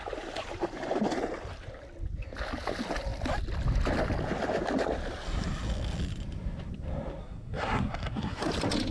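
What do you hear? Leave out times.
Water splashing and sloshing against a small fishing boat as a hooked mackerel tuna thrashes at the surface and is brought aboard, with a low rumble from wind on the microphone.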